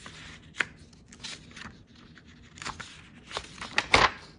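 Paper pages of a spiral-bound workbook being turned by hand: a series of rustles and flicks, the loudest page flip about three and a half seconds in.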